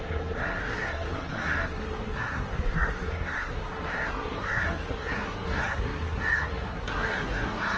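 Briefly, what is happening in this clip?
Crows cawing over and over in quick short calls, over a steady low rumble.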